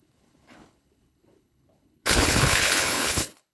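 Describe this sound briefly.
Compressed-air blow gun hissing steadily as it blows over an engine bay.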